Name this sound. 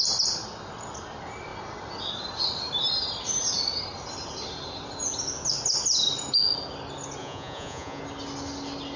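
bird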